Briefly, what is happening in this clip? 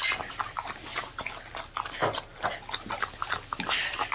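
Welsh corgi licking and lapping in a stainless steel dog bowl.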